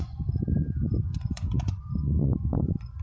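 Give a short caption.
Airsoft AR-15 firing single shots on semi-auto, sharp pops at irregular spacing. Wind buffets the microphone throughout and is often louder than the shots.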